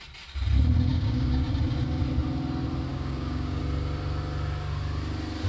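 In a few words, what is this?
car engine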